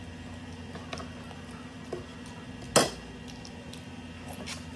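A sharp clink of a metal spoon against a ceramic plate about three seconds in, with a few faint clicks and taps of tableware around it.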